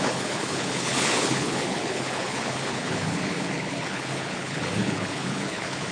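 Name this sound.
wind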